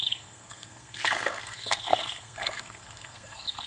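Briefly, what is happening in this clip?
Hands splashing and sloshing in shallow muddy water while groping along the bottom for freshwater shellfish.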